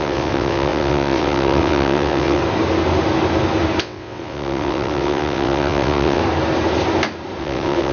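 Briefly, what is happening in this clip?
Steady mechanical drone with a constant low hum, like a fan or engine running, broken by three brief sudden drops in level.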